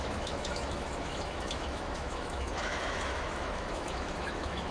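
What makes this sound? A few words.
running water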